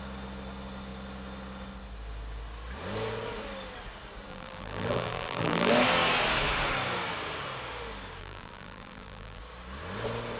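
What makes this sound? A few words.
car exhaust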